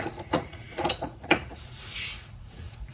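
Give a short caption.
Socket wrench working a 19 mm nut off a rear subframe stud: irregular metal clicks and scrapes as the deep socket seats on the nut and the wrench turns it.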